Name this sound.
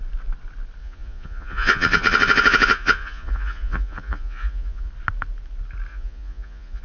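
paintball gun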